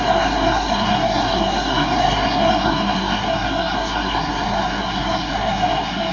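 Massey Ferguson 375 tractor's diesel engine running steadily under load while it pulls a cultivator through the soil, easing a little as it moves away, then cutting off suddenly near the end.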